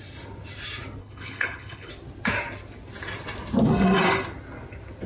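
Handling sounds: the wooden scabbard shifting in the hands with a few light clicks, then about four seconds in a louder knock and scrape as the barong, a steel blade with a wooden handle, is picked up off a wooden table.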